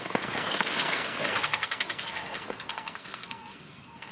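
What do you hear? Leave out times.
A few sharp clicks as ski boots snap into bindings.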